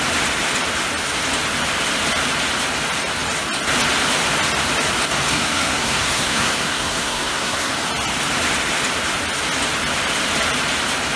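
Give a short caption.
Steady rain falling, an even hiss with no thunder.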